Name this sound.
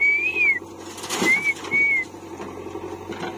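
whistling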